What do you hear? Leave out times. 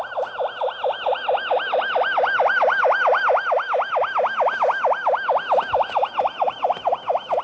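Police car siren in a fast warbling yelp.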